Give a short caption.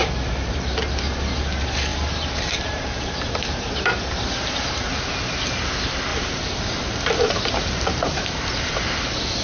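Pneumatic wet polisher mounted in a GPW-A01 stone beveling jig, running on a granite slab edge.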